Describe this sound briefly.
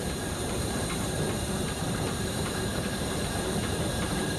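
Liberty ship's steam cargo winches running under load, a steady mechanical clatter with a fast, regular ticking.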